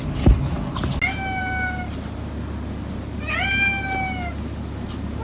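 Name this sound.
cat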